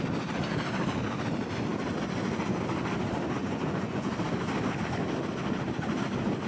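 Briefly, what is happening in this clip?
Steam-hauled train running steadily along the track: a constant rolling rumble of wheels on rails with clickety-clack.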